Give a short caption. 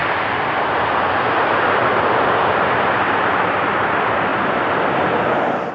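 Airbus A320 jet airliner's engines on arrival.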